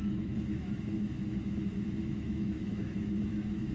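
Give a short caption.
Steady low rumble and hum inside an airliner's cabin as it taxis after landing.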